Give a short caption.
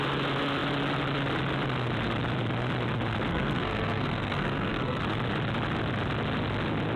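Off-road buggy's engine running loud and fairly steady while the buggy drives along a gravel track, heard from the driver's seat with a constant rush of road and wind noise.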